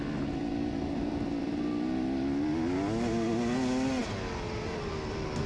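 Enduro motorcycle engine running steadily, then revving up with a rising pitch for about a second and a half before cutting off suddenly to a lower steady running sound.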